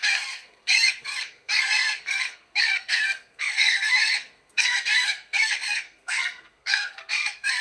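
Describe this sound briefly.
Captive birds in an aviary screaming.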